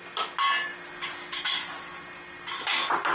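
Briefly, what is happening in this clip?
Slotted spatula scraping and stirring pancake batter in a nonstick frying pan, with light sizzling. After a short break, more scraping.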